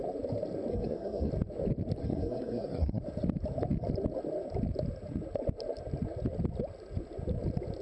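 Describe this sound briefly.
Water noise picked up by a camera held underwater: a dull, low rushing and sloshing against the housing that swells and fades irregularly.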